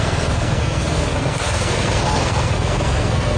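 Motorcycle taxi engine running with a steady low rumble as it rides through dense city traffic beside buses and taxis, with road and traffic noise all round.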